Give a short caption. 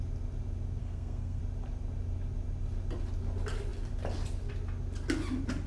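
Steady low hum.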